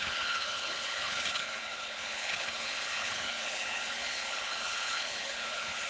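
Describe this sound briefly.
Eibenstock handheld paddle mixer's electric motor spinning up and running steadily, its spiral whisk churning quicklime and sand with water in a galvanised metal dustbin during hot-mix slaking. The motor's whine steps up in pitch a few times, with occasional knocks.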